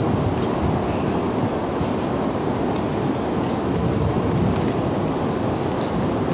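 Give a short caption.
Chorus of night insects trilling continuously, a fast high pulsing.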